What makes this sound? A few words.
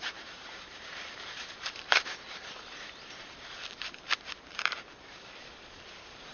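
forest ambience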